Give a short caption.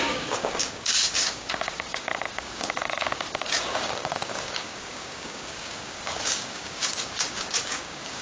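A cat scrambling and pawing at a thin woven rug.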